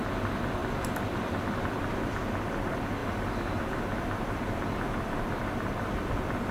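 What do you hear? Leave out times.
Steady noise of an electric fan running.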